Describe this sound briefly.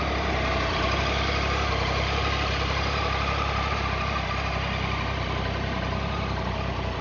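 2015 Triumph Tiger 800 XCx's 800 cc inline three-cylinder engine idling steadily, freshly started.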